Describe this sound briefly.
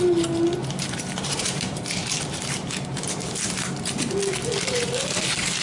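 Foil wrapper of a Kinder Surprise chocolate egg being peeled off by hand, crinkling and crackling.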